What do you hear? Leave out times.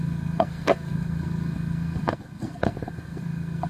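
A steady low hum with four sharp knocks.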